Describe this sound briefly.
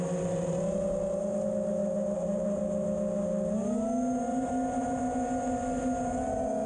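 FPV quadcopter's brushless motors and propellers whining in flight, heard from the onboard camera.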